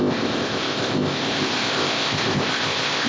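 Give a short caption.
Floodwater rushing in a torrent down a flooded street: a loud, continuous rush of turbulent water.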